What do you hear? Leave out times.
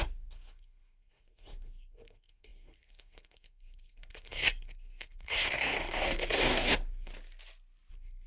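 Red hook-and-loop (Velcro) discs being peeled off a Velcro board by hand.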